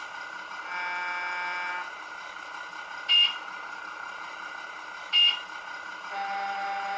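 Beier sound module in a Tamiya scale truck playing a steady idling truck-engine sound through its small speaker, with different air horn sounds selected in turn: a horn about a second in, two short, much louder blasts a couple of seconds apart mid-way, and another horn near the end.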